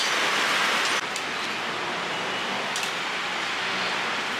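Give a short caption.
Water boiling hard in a metal wok over a gas burner, a steady hiss and bubbling as greens blanch, with scattered clinks of a metal spatula and wire skimmer against the wok.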